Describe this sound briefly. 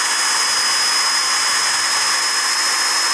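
Handheld cordless drill boring a pilot hole into a broken-off steel bolt, to take a screw extractor (easy out). A few short trigger blips.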